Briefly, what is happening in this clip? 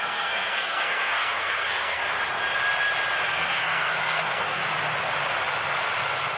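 Jet airliner engines passing close by: a loud roar with a high whine that slides down in pitch as the aircraft goes past.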